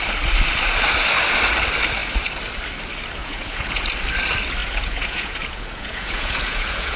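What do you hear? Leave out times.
Sea surf washing and swirling over rocks at the water's edge, a steady hiss of moving water with irregular low thumps on the microphone.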